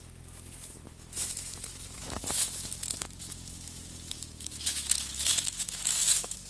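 Footsteps crunching and rustling through dry fallen oak leaves, in irregular bursts that are loudest a little past halfway.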